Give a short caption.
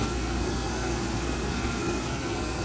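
Steady machine noise with a low hum running under it.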